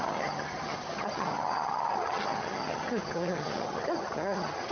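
A steady, high-pitched chorus of insects. A few short, soft voice-like sounds come in over it in the second half.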